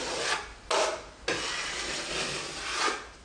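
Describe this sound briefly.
Drywall taping knife scraping joint compound along a corner bead and against a metal mud pan: repeated rasping strokes.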